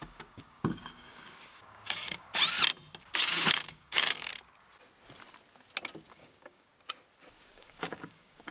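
Ratchet wrench running the wheel bolts onto a van's steel wheel: three loud runs of metallic ratcheting with squeaks between about two and four and a half seconds in. After that come lighter scattered clicks and knocks of the tools.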